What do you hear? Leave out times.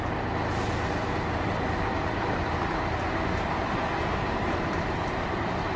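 Interior of a Scania L113CRL single-decker bus under way: the rear-mounted diesel engine drones steadily under road and body noise.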